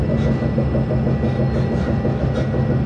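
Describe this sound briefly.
Jerusalem city tram running on its rails, heard by a rider on board: a steady rumble of wheels on track with a thin steady whine and faint scattered clicks.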